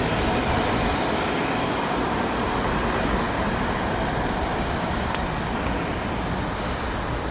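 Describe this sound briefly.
Boeing 767-300F freighter's turbofan engines at low taxi power as the jet taxis by.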